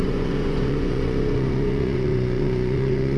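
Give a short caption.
Side-by-side UTV engine running steadily, heard from inside the open cab while the machine crawls along a trail.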